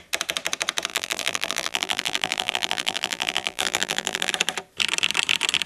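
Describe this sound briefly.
Fast typing on a Koorui 60% mechanical keyboard, keys and spacebar clacking in quick succession, picked up close by a mic held just over the board, with a few brief pauses.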